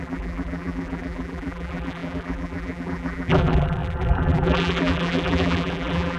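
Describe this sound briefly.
Sustained gunfire with rapid machine-gun fire.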